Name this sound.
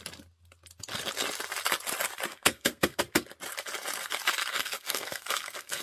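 noodle packet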